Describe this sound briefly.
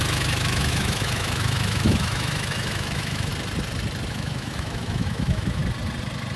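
A vehicle engine idling with a steady low hum, over a hiss of outdoor noise.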